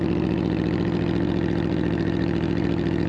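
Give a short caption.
2014 Aprilia RSV4's V4 engine, fitted with a full aftermarket exhaust, idling steadily and loudly just after being started.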